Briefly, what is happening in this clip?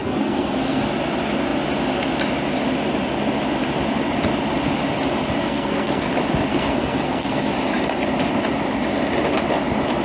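A steady rushing background noise, with scattered light clicks and taps from metal gutter sections and an end cap being handled and pressed together.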